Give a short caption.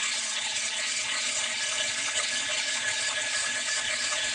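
An electric grinder starts suddenly and runs steadily: a motor whine over a wide grinding hiss.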